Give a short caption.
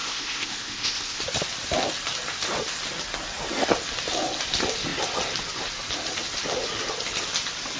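Slices of pork belly sizzling steadily on a grill tray, a continuous hiss full of small crackles. Close chewing and mouth sounds, with light clicks of chopsticks, come and go over it.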